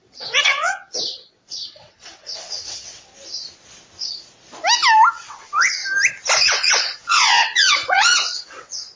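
Rose-ringed (ringneck) parakeet calling: a short call with bending pitch about half a second in, then a run of loud squawks with swooping pitch from about halfway through until near the end.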